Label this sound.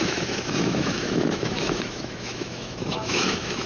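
clothing rustle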